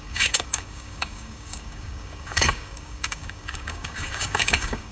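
Light plastic clicks and taps from the screwdriver's small cylindrical bit cases being handled and set into the cardboard box tray, with one sharper click a little over halfway through and a quick run of clicks near the end.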